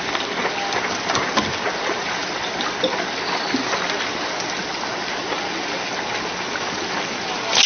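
Small-boat water ambience: faint lapping and trickling of calm water against the hull with scattered light ticks. About seven and a half seconds in comes a brief loud burst of sharp clicks.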